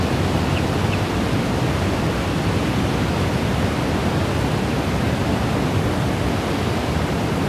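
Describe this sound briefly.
Steady outdoor rushing noise, even and unbroken, heaviest in the low range, with no birdsong or other distinct sounds standing out.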